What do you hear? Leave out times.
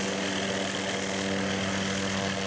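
Hughes 500 helicopter's turboshaft engine and rotor running steadily: a constant turbine whine with a high whistle over a low drone.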